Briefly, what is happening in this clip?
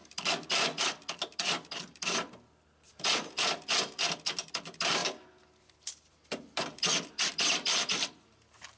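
Cordless drill running in trigger bursts.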